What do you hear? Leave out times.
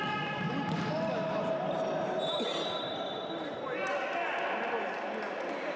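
Futsal match in a sports hall: players shouting and calling to each other, with the ball thudding on the floor, all echoing in the large hall.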